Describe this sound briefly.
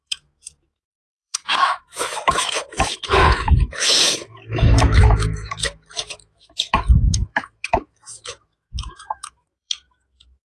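Close-miked chewing and mouth sounds of a person eating shredded chicken and rambutan salad. They come in irregular bursts with sharp clicks, separated by short silences.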